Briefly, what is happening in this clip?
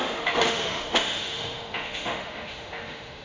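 Steel snow plow blade being levered upright onto a wheeled installation dolly.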